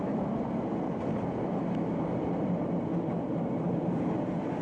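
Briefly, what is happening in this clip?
Kanto Railway diesel railcar running along the track, heard from inside the driver's cab: a steady engine and wheel rumble with a few faint clicks from the rails.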